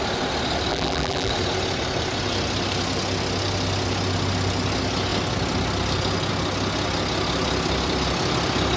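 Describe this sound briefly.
Small narrow-gauge diesel locomotive engine running steadily at low revs as it moves slowly past.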